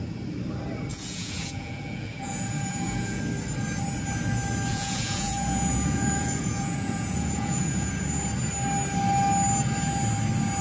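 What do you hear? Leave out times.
Twin spindles of a CNC router running with a steady high-pitched whine while cutting a carved pattern into a wood board, over a rumbling cutting noise.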